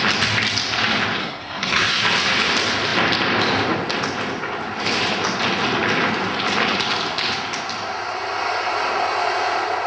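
Stones clattering and scraping as they are walked on and shifted, in irregular bursts with a few sharp knocks, over a steady hiss.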